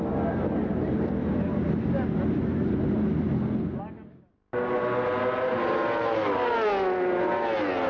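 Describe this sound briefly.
Road-racing motorcycle engines revving and passing at speed, their pitch rising and falling repeatedly through gear changes.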